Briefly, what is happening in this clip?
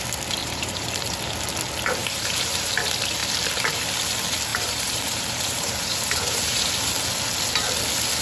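Chopped onions sizzling steadily in hot oil in a nonstick wok, stirred with a spatula that gives occasional sharp taps and scrapes against the pan.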